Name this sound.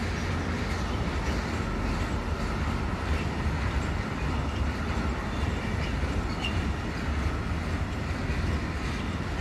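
freight train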